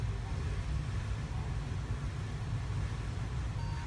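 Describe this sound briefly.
Steady low rush of airflow around the cockpit of a Sparrowhawk ultralight glider in flight, with no engine, dotted with a few short high chirps.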